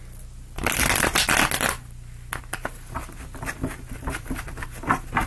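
Tarot cards being shuffled by hand: a dense, second-long flurry of card clicks about half a second in, then lighter scattered clicks and slides of cards.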